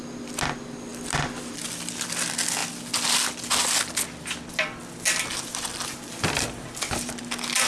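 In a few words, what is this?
paper crinkling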